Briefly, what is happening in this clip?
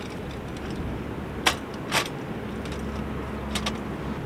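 Folding metal step stool being opened out and set down on stones.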